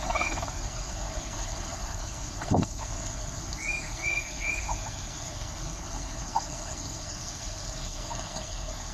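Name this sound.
birds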